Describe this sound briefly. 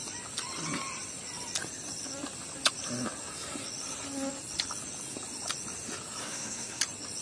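Insects chirping in a steady, high, pulsing chorus, with scattered sharp clicks and small quiet sounds of someone eating by hand.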